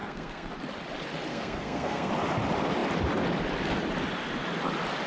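Sea waves breaking and washing over rocks, swelling and easing, with light wind on the microphone and a few faint knocks.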